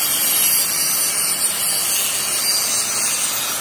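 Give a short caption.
Mechanical workshop noise.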